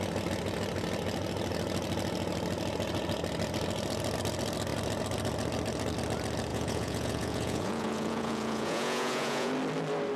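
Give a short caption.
Top Sportsman drag race car engines running loudly and steadily.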